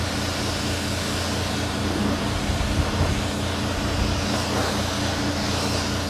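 Steady hum and hiss of a spray-painting setup: the air supply runs without a break while a handheld spray gun lays a light first coat of paint.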